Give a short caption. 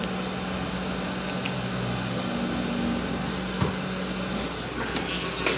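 Hot-air rework station blowing a steady humming stream of air while a surface-mount capacitor is soldered onto a TV panel board.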